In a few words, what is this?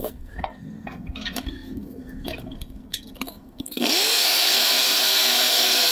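hammer drill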